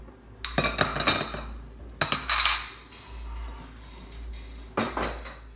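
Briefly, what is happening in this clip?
Utensils and dishes clinking and clattering against a glass bowl in four short bursts.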